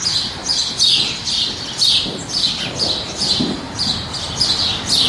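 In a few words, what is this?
bird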